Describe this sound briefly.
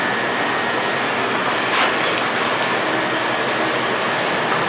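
Steady background noise of a small open-fronted eatery.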